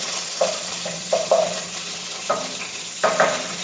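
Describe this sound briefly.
Garlic, onion and tomato sautéing in a pan: a steady sizzle.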